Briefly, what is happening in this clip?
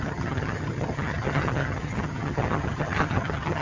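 Passenger train running at speed: a loud, steady rush of wind on the microphone over the rattling clatter of wheels and carriage.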